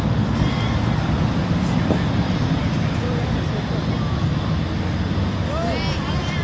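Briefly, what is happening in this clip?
Steady low rumbling background noise with faint distant voices.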